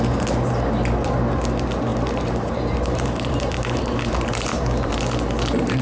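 Small plastic packet of red pickled ginger crinkling and crackling in the fingers as the ginger is pinched out, with a few louder crinkles about four and a half seconds in.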